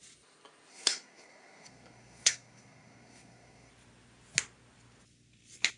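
Four sharp clicks, spaced unevenly a second or two apart, from hand work on cork grip rings held on a slim rod as their bores are reamed and fitted.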